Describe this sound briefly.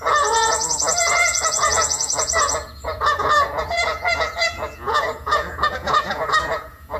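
Canada geese honking in rapid, repeated calls.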